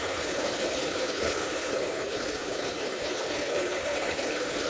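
Handheld hair dryer running steadily, blowing on a dog's wet fur after its bath: an even rush of air with a faint steady hum underneath.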